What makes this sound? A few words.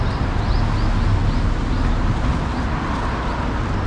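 traffic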